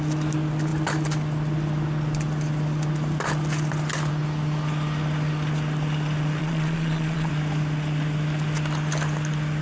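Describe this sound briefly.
Steady low hum over a hiss, with a handful of sharp clicks scattered through.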